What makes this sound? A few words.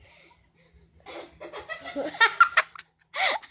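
laughter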